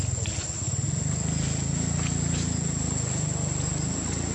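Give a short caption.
Insects droning in the forest: a steady, high-pitched whine.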